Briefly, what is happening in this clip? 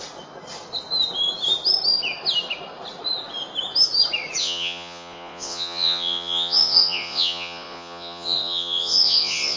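Oriental magpie-robin (kacer) singing: repeated phrases of quick, high whistled notes, now and then broken by a rapid buzzy trill.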